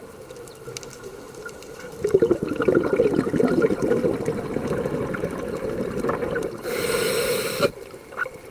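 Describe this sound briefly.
Scuba regulator breathing underwater: two long exhalations of bubbling, each followed at once by a short hiss of inhalation through the regulator, with quieter stretches between breaths.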